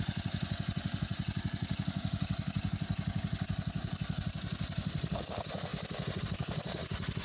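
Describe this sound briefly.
Kawasaki 12.5 HP single-cylinder engine of a Wheel Horse 252H lawn tractor running steadily with an even, fast firing beat.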